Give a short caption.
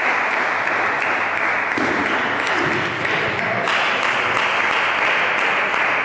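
Spectators applauding steadily.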